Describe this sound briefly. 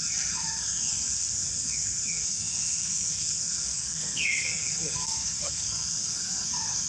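Steady high-pitched insect drone.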